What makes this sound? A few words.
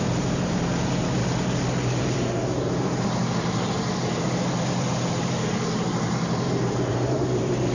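race car engine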